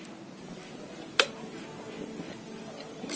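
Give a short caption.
Steel ladle clinking against a metal kadai and a steel bowl while fish curry is ladled out.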